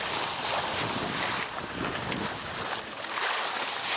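Water rushing and splashing along the bow of a Farr 6000 trailer yacht making way under spinnaker, with wind buffeting the microphone. The wind rumble is heaviest in the middle.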